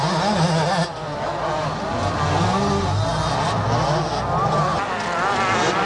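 125 cc two-stroke motocross motorcycles racing, their engines revving up and down with a pitch that keeps rising and falling as the riders climb and corner.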